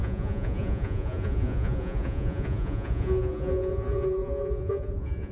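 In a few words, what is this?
steam whistle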